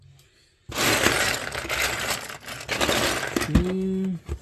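Loose plastic Lego bricks clattering and rattling against each other as a hand digs through a pile of them in a cardboard box, starting about a second in.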